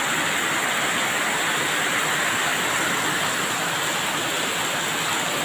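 Heavy rain pouring down in a steady, unbroken hiss, heard from under a corrugated sheet-metal awning.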